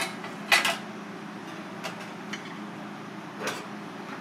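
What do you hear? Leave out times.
A few sharp metal clanks as a small cast-iron skillet is handled and set onto the wire rack of a toaster oven.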